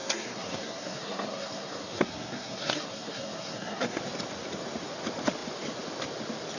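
Split bamboo slats knocking and clacking against each other as they are handled and fitted into a bamboo panel: a scattering of light, irregular knocks over a steady background hiss.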